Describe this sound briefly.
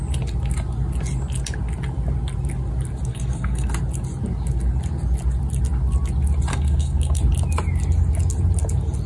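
A cat chewing wet cat food chunks off a plate close to the microphone: a rapid, uneven run of small wet clicks and smacks.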